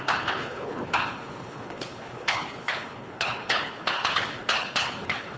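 Chalk writing on a blackboard: a string of irregular sharp taps and short scrapes as the stick strikes and drags across the slate, some coming in quick clusters.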